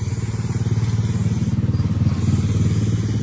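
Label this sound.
engine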